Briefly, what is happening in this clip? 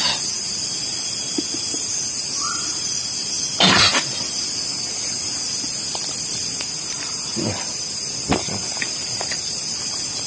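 Crickets chirring steadily at night, with a few sharp knocks.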